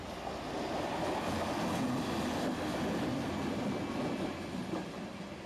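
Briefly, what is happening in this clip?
Two-car diesel railbus passing by.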